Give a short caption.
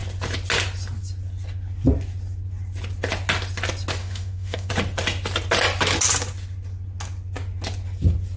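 A tarot deck being shuffled and handled: a run of light card clicks and snaps.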